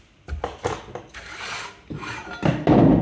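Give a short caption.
Handling a heavy clay bowl and its wooden bat on a metal pottery wheel head.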